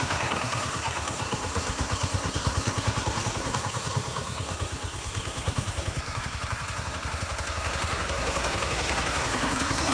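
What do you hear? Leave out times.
Kentavr MB 1010DE-6 walk-behind tractor's single-cylinder diesel engine running with a steady, rapid knocking beat as it pulls a loaded firewood trailer over snow.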